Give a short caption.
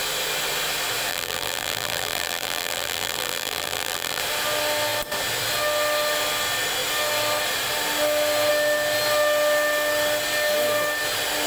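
CNC router spindle carving a relief pattern into a solid wood panel: a steady hiss of the bit cutting wood.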